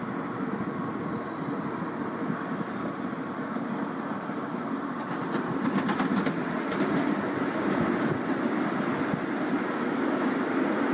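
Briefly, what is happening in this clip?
Ride-on 7¼-inch gauge model SD40-2 diesel locomotive running along the track, a steady motor and wheels-on-rail noise.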